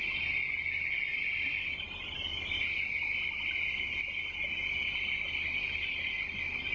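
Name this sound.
excavator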